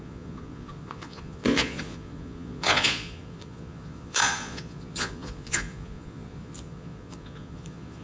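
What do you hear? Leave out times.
A thin plastic slime cup squeezed in the hands, giving a handful of sharp plastic clicks and crackles.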